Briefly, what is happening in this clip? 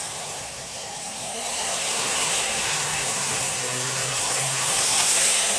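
UAZ off-roader's engine running hard at high, steady revs under load as it climbs a steep slope.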